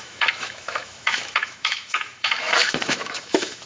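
Hockey stick knocking against the puck while stickhandling and shooting: a run of sharp clacks, about two a second, with one heavier knock about three seconds in.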